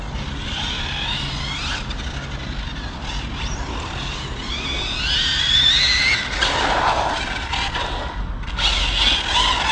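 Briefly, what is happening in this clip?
Brushless electric motor of a 1/10 Hobao Hyper 10SC short-course RC truck whining up and down in pitch as it accelerates and brakes, with tyres scrubbing on asphalt.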